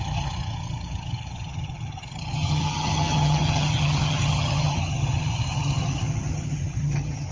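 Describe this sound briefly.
Diesel engine of a six-wheel dump truck running at a steady speed while its tipper bed is raised to dump a load of soil.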